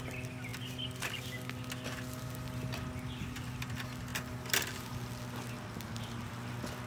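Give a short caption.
Open wood fire crackling under a steel mesh grill.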